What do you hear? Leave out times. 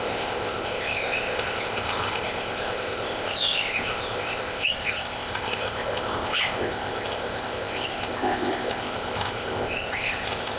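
Scattered short bird chirps and a few whistles falling in pitch, over a faint steady hum.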